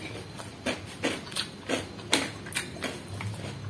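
Close-up eating sounds: a run of short, sharp clicks and smacks, about two a second, from a man chewing and scooping rice with a metal spoon.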